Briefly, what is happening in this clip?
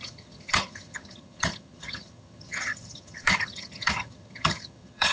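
Thick cream-cheese artichoke dip being stirred in a metal mixing bowl.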